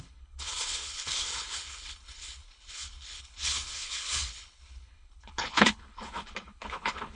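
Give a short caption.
Plastic bag crinkling in long stretches, with clacks of a plastic food container and its lid being handled, over a steady low hum.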